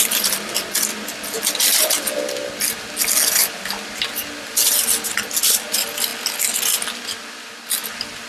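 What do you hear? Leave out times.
McDonald's paper takeaway bags crinkling and rustling as they are opened and the food packaging is lifted out, with irregular sharp crackles throughout.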